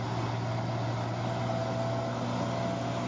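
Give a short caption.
Diesel engines of heavy Isuzu trucks, the nearest an Isuzu Giga FVM245, labouring slowly up a winding road.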